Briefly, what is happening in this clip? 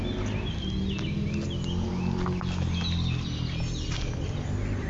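Several birds chirping and singing in woodland, over footsteps on a dry, leaf-strewn dirt trail.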